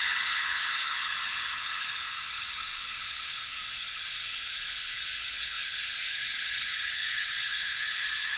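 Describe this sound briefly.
A hissing ambience of noise, mostly high-pitched.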